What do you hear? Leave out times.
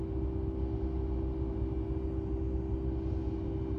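Steady cabin drone of a Boeing 757-300 in its climb after takeoff: jet engines and airflow heard from inside the passenger cabin, with a strong steady hum over a low rumble.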